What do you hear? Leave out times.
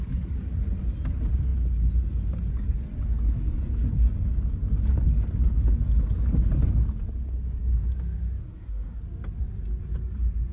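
Suzuki Jimny driving slowly over a rough, muddy dirt track, heard from inside the cabin. A steady low engine and drivetrain rumble rises and falls, with scattered knocks and rattles as the body bumps over ruts.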